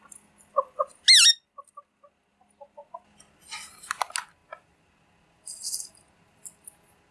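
Rose-ringed parakeets calling: a couple of short chirps, then one loud high whistle-like call about a second in, followed by scattered soft notes. Around three and a half seconds in there is a brief clatter of clicks and a rasp, and a short hiss a couple of seconds later.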